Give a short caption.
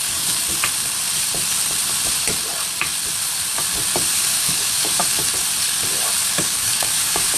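Chopped onion sizzling steadily in hot oil in a wok while it is stir-fried with a wooden spatula, which taps and scrapes lightly against the pan.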